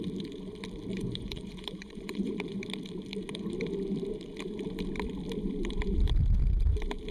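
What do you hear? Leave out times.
Muffled underwater water noise picked up by a camera held below the surface on a reef: a steady low rumble of moving water with scattered faint clicks.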